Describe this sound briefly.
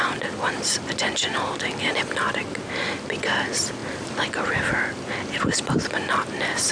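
A person whispering, reading a book passage aloud in a slow, even voice, with small sharp clicks scattered through it.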